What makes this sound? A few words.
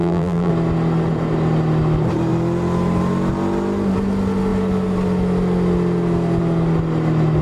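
motorcycle engine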